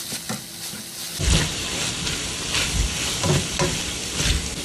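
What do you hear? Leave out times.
Diced beef and onion sofrito frying in a pan with a steady sizzle while being stirred, a spoon scraping the pan in a few strokes.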